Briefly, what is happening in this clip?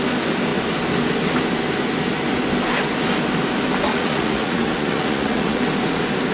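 Steady low rumble and hum inside the cabin of a Boeing 787-8 taxiing after landing, its engines at idle.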